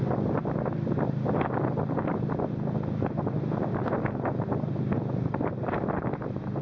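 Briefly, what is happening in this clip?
Tow boat's engine running steadily under way, a continuous low drone, with wind buffeting the microphone and rushing water.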